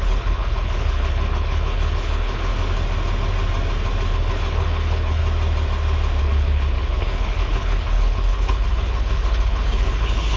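Heavy diesel engines idling with a steady low rumble, heard from inside a dump truck's cab, with a wheel loader working alongside.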